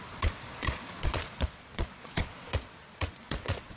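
A blade chopping freshly gathered vine stems into pieces: a run of sharp chops, about three a second, unevenly spaced.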